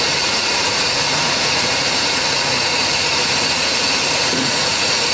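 Mercedes-Benz 560SL's 5.6-litre V8 idling steadily while warming up from cold, with a steady hiss over it.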